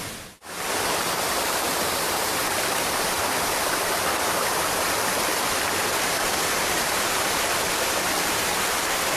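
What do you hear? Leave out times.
Steady rushing of a rocky stream and small waterfall.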